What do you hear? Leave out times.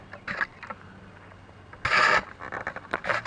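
Handling noise on a small camera mounted under the wing of an RC plane.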